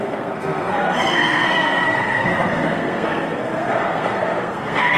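Roosters crowing over a steady crowd murmur: one drawn-out crow about a second in, and a louder crow starting suddenly near the end.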